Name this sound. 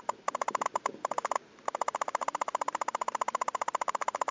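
frog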